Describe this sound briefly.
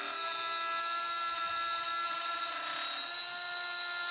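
High-speed rotary tool with a small bit cutting a slot into a thin wooden strip: a steady high whine whose pitch sags slightly now and then as the bit bites into the wood.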